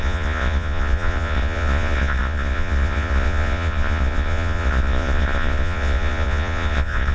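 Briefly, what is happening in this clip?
Go-kart engine running steadily at speed, heard through a camera mounted on the kart's loosely fixed front plastic fairing, with a heavy low rumble underneath.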